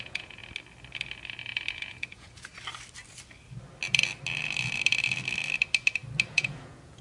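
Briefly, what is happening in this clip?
Caulking gun dispensing construction adhesive onto foam board: scattered faint clicks and rattles from the gun's trigger and plunger rod.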